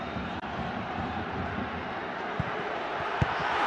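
Stadium crowd ambience: a steady, low murmur of the crowd in the stands, with a few soft low thuds in the last second and a half.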